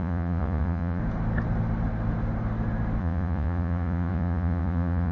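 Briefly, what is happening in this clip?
Steady low electrical hum with hiss, the background noise picked up by a screen-recording microphone.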